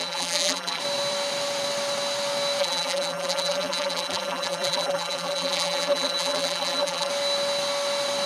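Vacuum cleaner running steadily through a ribbed hose, a constant motor whine over the even rush of drawn-in air.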